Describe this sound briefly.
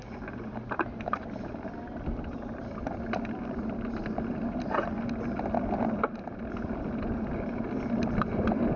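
Mountain bike on knobby Schwalbe Hans Dampf tyres rolling over asphalt: steady tyre noise with scattered sharp clicks and rattles from the bike, growing louder as it picks up speed.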